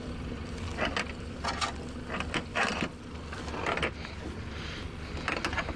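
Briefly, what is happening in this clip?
Nylon dock line being untied from a cleat and handled, with scattered knocks and clicks on the boat and dock, over a steady low rumble.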